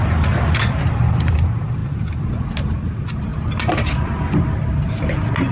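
Scattered light clinks and taps of kitchen items over a low steady hum, the sharpest tap coming near the end.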